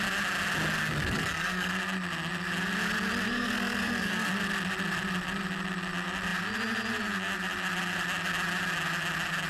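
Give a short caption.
SK450 quadcopter's brushless motors and propellers buzzing close up from the on-board camera, a steady hum whose pitch wavers up and down with throttle changes.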